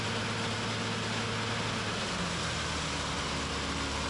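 Fire truck engine running the water pump under load, with the rushing hiss of the roof-mounted water cannon spraying. About two seconds in, the engine note steps down to a lower pitch as the discharge is shut off.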